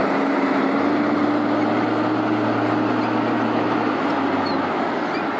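Diesel engine of a wheeled log skidder running steadily as the machine drives, with a steady whine held over the engine note for most of the time.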